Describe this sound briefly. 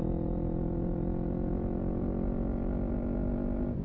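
Kawasaki Ninja 250 FI's parallel-twin engine running on the move, as heard from the rider.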